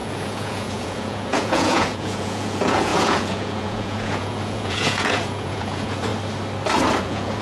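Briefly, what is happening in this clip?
Kitchen work sounds.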